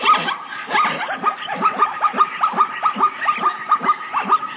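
Zebra barking: a fast run of short yelping calls, each falling in pitch, about four a second.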